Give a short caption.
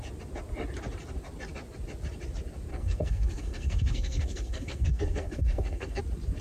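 A young Malinois-type dog panting rapidly and steadily.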